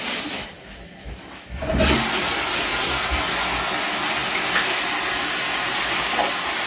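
Water running steadily, starting abruptly about one and a half seconds in after a quiet moment.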